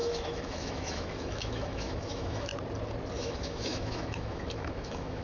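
Wet chewing and mouth sounds of someone eating rice and mutton curry by hand, with fingers squishing the rice. Scattered small clicks and smacks, the loudest about three and a half seconds in, over a steady low hum.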